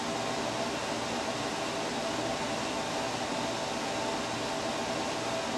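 Steady fan noise: an even hiss with a faint hum of a few steady tones, unchanging throughout.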